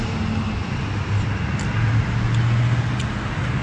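A motor vehicle's engine running with a low, steady hum that steps up slightly in pitch about two seconds in, with a few faint ticks over it.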